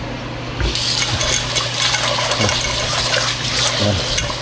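Kitchen tap running into a black nonstick rice pot while hands scrub it clean; the water comes on about a second in, after a few light knocks of the pot.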